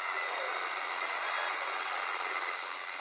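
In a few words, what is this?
shortwave radio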